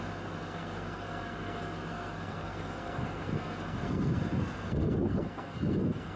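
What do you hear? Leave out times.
Wind on the microphone over a steady outdoor hiss with a faint low hum.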